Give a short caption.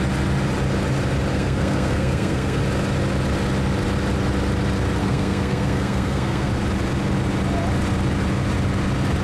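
Steady drone of a minibus engine and road noise heard from inside the cabin while driving.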